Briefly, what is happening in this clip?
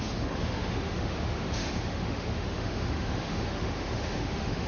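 Diesel locomotive standing at a station, running with a steady low rumble, with about five short hisses of air at irregular intervals.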